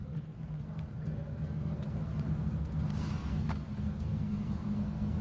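Steady low rumble of an idling engine, with a single sharp click about three and a half seconds in and faint voices underneath.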